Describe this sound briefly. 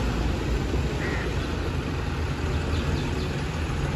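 Heavy diesel tipper truck's engine running at low revs as it drives slowly over rough dirt.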